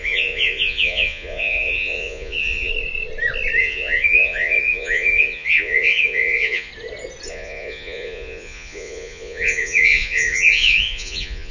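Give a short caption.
Songbirds singing in a spring chorus: overlapping quick runs of repeated high notes and trills, one phrase following another without a break.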